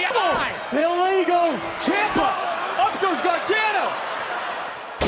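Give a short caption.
Wrestlers slamming onto a wrestling ring mat several times, amid shouting voices.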